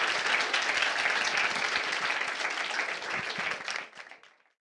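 Audience applauding, a dense patter of many hands clapping that fades out near the end.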